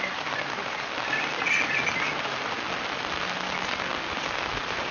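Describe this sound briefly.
Steady rain pattering on plastic sheeting.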